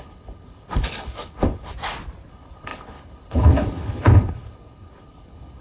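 Household handling noises: a few knocks and clunks, then a second of rustling or scraping that ends in a sharp knock, like a cupboard or door closing.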